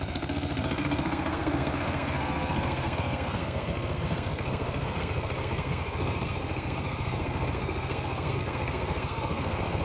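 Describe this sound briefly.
Two-wheeled power tiller's single-cylinder diesel engine chugging steadily under load while its rotary tiller churns the soil. It grows louder as the machine approaches.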